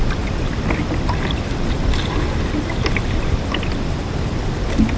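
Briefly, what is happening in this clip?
Small waves lapping against a plastic kayak hull.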